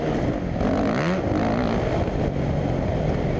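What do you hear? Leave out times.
Motocross dirt bike engine heard from the rider's helmet under way, its revs rising and falling over and over, with rushing wind noise on the microphone.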